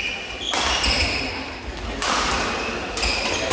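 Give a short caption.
Badminton rally.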